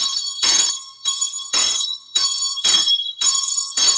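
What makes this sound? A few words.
hand bell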